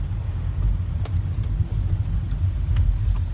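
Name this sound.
car interior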